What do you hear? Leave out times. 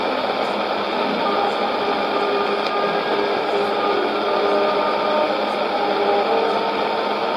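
Sony shortwave receiver on 12015 kHz AM giving a steady hiss of static from a weak, noisy signal, with faint steady tones buried in the noise.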